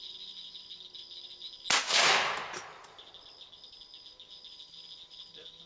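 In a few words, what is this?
rifle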